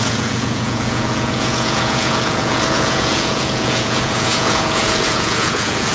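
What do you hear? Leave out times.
Diesel locomotives of a BNSF freight train running loud and steady, their engines holding a constant low drone.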